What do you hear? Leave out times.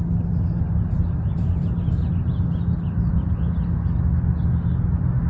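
Small birds chirping in short scattered calls over a steady low engine hum.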